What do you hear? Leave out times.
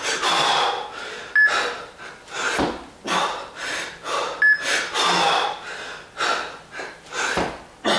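Hard, rhythmic breathing of a man jerking two 20 kg kettlebells: quick gasps and snorting breaths.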